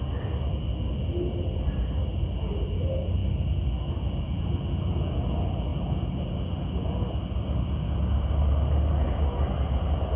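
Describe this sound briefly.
Crickets chirping.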